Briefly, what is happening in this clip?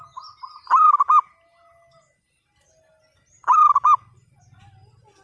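Zebra dove (perkutut) singing.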